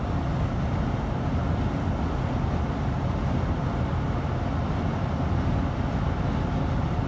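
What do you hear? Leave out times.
Steady road noise of a car travelling at highway speed, the low drone of tyres and engine with wind rush, heard from inside the car.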